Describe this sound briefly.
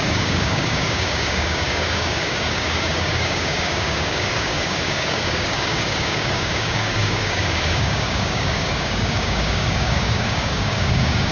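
Heavy rain falling steadily as a dense hiss.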